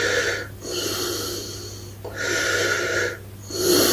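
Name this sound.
breathing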